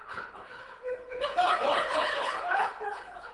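Two men laughing hard together, softer at first, loudest about halfway through, then dying away near the end.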